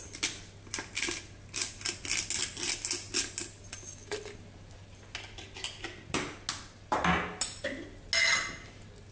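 Kitchen clatter of a wooden spoon and utensils knocking and scraping against a frying pan: a quick run of clicks and knocks, with a few louder knocks near the end.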